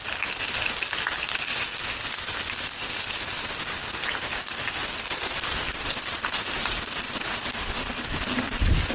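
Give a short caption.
Bacon, sausage patties and shredded hash browns frying on a flat-top gas griddle: a steady sizzle with scattered crackles and pops.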